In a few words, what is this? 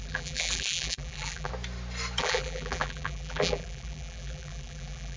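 desoldering pump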